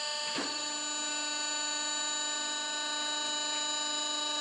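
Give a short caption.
Hydraulic forging press's power pack running: the VFD-driven electric motor and pump give a steady whine made of many fixed tones.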